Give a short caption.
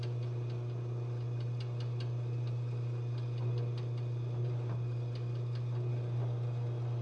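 Drill press motor running with a steady hum while its twist bit is fed down into aluminum tube, with light scattered clicks from the cutting.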